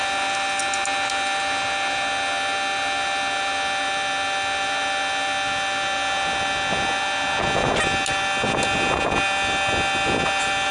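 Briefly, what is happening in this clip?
Electric fuel pump on a Ford 6.9L IDI diesel running with a steady hum while it pushes fuel through the cracked injection lines to purge air from the injection pump.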